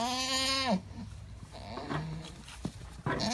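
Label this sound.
goat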